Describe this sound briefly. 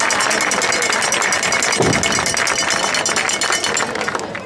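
Stadium crowd applauding and cheering with dense, rapid clapping.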